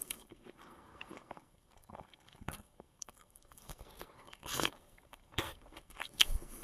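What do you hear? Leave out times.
Close-miked chewing and crunching of fried fish and rice eaten by hand, with many short sharp mouth clicks.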